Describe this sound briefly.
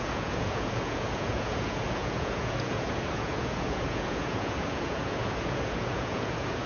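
Steady rain falling, an even hiss with no change.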